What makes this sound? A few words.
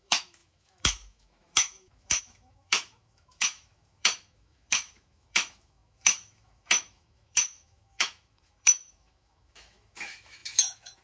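hammer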